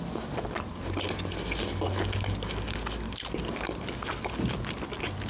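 Close-miked chewing of a slice of raw salmon: scattered wet clicks and smacks of the mouth, after a brief hum at the start.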